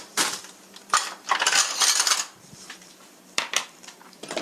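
A small ceramic dish and a metal spoon clinking against other dishes as the dish is set down on the table, with a short rustle in between.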